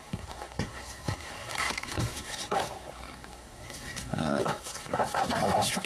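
Leather knife sheath with metal snap fittings being handled and turned over: a few scattered soft clicks and knocks, then louder handling noise near the end.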